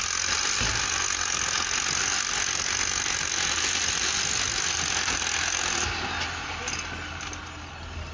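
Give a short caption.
Construction-site work noise.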